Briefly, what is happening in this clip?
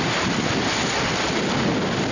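Ocean surf washing and breaking in the shallows, a steady rushing noise, with wind buffeting the microphone.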